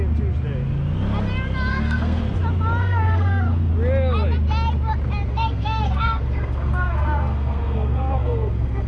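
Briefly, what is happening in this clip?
Honda Talon side-by-side's parallel-twin engine running under way, its revs rising and falling several times as it is driven.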